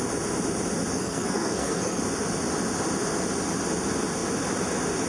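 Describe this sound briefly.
Hot air balloon's propane burner firing overhead.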